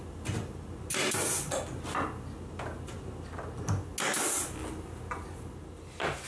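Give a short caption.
Pneumatic stapler driving 1-inch staples through cedar shingles into plywood: two loud sharp shots, each with a short burst of air, among lighter knocks.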